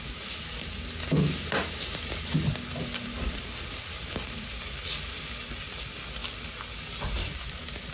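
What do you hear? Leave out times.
Chicken drumsticks sizzling over hot charcoal on a grill, with scattered sharp clicks and scrapes of a metal barbecue fork against the grate as the pieces are pushed together.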